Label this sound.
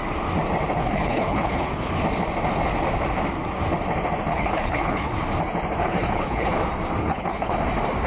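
freight train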